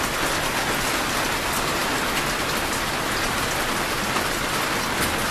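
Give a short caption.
Steady rain: an even, unbroken hiss of falling rain with scattered sharp drop ticks.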